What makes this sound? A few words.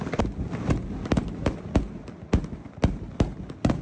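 firework cake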